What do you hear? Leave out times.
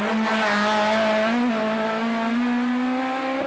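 Škoda Octavia Kit Car's two-litre four-cylinder racing engine at high revs, its pitch climbing and falling again and again as it is run through the gears and eased for corners.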